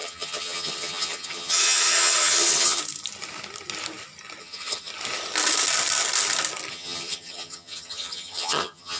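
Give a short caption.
Dry popcorn kernels poured into an empty stainless steel pan, rattling against the metal in two loud bursts.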